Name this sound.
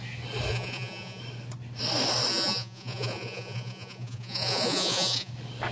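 breathing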